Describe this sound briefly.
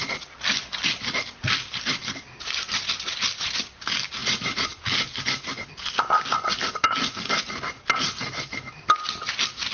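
Spices being ground by hand on a stone grinder, a continuous gritty scraping of stone on stone made up of many rapid back-and-forth strokes.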